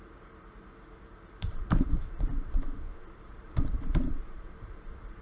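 Two short bursts of knocking, tapping and handling noise, the first about one and a half seconds in and the second about three and a half seconds in, over a faint steady hum.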